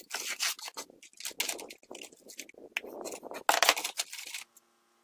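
Mason's trowel scraping over rough cement render at the base of a wall: a run of short, irregular scrapes that stops about four and a half seconds in.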